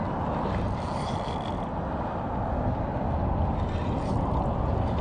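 Spinning reel being worked while a hooked redfish is fought, a steady mechanical whirring over a dense low rush of noise.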